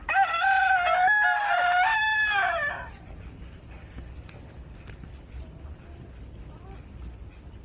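A rooster crowing once: a short opening note, then a long call held at a few steady pitches for about three seconds, dropping away at the end.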